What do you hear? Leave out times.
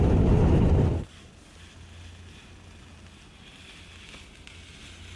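Loud running noise inside a diesel express train, the Super Matsukaze, moving at speed.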